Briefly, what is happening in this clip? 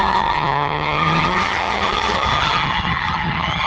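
Mitsubishi Lancer Evolution's turbocharged four-cylinder engine revving up and down over and over as the car slides round in circles, its tyres squealing almost without a break.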